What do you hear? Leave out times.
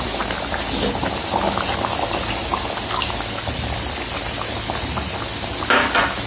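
Green masala chicken curry bubbling in a nonstick kadai, a steady hiss of simmering gravy.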